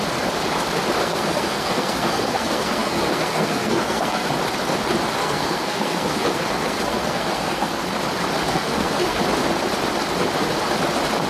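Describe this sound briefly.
Small mountain waterfall splashing steadily down the rocks: a constant rushing of water.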